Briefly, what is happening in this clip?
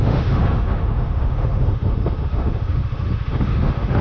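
Wind rushing over the microphone of a motorcycle on the move, with the bike's running underneath.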